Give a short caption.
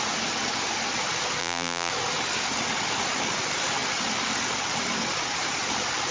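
Angle grinder driving a homemade belt-sander attachment, running steadily with the abrasive belt sanding a wooden block.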